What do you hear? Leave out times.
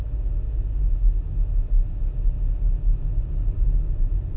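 Low, steady rumble of a car driving along a town street, heard from inside the cabin: engine and tyre noise.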